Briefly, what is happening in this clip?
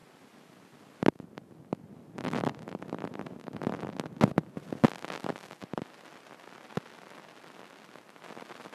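Stylus knocking and scraping on the iPad screen and the tablet being handled close to the microphone.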